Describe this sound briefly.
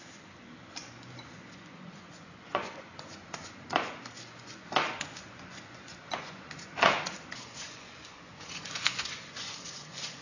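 Hands handling a glass mixing bowl of bread dough: a series of sharp knocks and taps on the glass.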